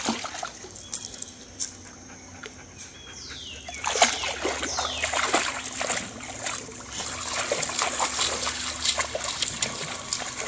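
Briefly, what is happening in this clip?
Dogs wading and swimming through shallow creek water, with irregular splashing and sloshing over a background of trickling water.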